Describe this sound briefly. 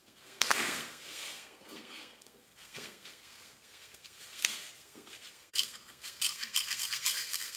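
Umbrella's foam grip being torn and pried off the metal shaft against a wooden board: a series of sudden scrapes, rubs and knocks.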